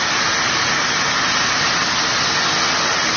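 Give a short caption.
Glassblowing torch burning propane with oxygen from a compressed-oxygen system: a loud, steady hiss of the flame whose strength shifts as the flame is changed between settings.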